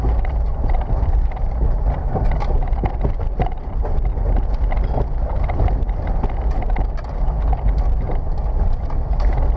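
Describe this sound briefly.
First-generation Subaru Forester's flat-four engine running at low speed as the car crawls up a steep rocky track, heard inside the cabin with a heavy deep rumble. Frequent irregular knocks and clatters from the tyres and suspension going over rocks.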